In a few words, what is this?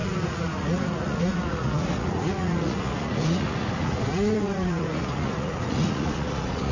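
motorcycle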